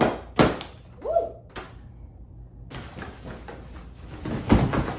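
Cardboard shipping boxes being handled on a wooden floor. There are several sharp thumps and scrapes in the first second or so and a second of silence midway. A louder thump comes near the end.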